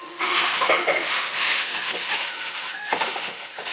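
Groceries being handled on a kitchen counter: continuous rustling and crinkling, with a few light knocks near the end.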